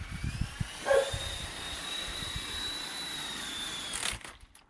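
Walkera 22E RC helicopter's electric motor and rotor whining, rising in pitch about half a second in as it spools up and lifts off, then holding steady, with a sharp knock about a second in. Near the end the whine cuts off abruptly with a few clicks as the helicopter crashes and its rotor blades strike the grass.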